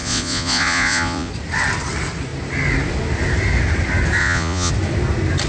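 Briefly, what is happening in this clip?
Crows cawing several times, over a low rumble of traffic.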